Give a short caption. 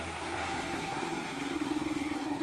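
1956 Mercedes-Benz 190SL's four-cylinder engine running as the roadster drives past and moves off at low speed, in several takes joined by abrupt cuts.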